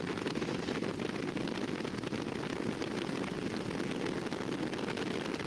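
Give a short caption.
Steady, even rush of wind and radial-engine noise heard from aboard a GEICO Skytypers SNJ-2 trainer in flight.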